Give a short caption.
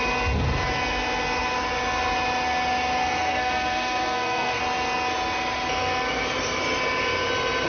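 iRobot Scooba robot floor scrubber running: a steady motor whine from its vacuum and scrubbing brush.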